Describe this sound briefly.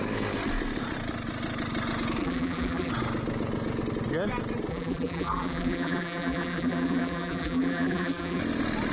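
Dirt bike engines running on a wooded enduro trail: first several bikes idling and blipping together.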